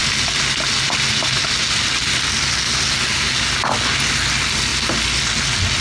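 Leeks, green onions and freshly added diced red peppers sizzling steadily in butter and oil in a large pan, with scattered small crackles. About three and a half seconds in, a wooden spoon knocks once against the pan as stirring begins.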